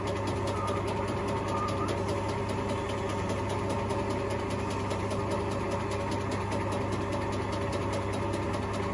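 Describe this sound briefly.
Metal-working lathe running steadily, its motor and gearing humming as it turns a plastic pipe against the cutting tool, which is turning a groove into the pipe.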